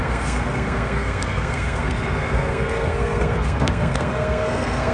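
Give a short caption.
Shinkansen Nozomi heard from inside the passenger cabin as it pulls away from the station: a steady low rumble of the running train with a whine that glides slowly upward as it picks up speed.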